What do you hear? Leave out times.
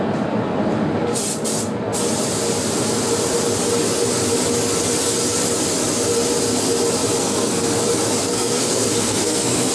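Gravity-feed air spray gun hissing steadily as it sprays paint onto a car body.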